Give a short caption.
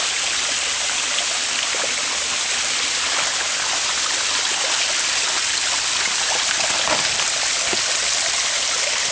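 Small waterfall: thin streams of water falling over stepped rock ledges and splashing into a shallow pool, a steady rush of water.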